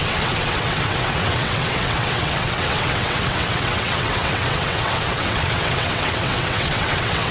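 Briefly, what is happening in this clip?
Steady rain, an even hiss with no breaks, thunder or separate impacts standing out.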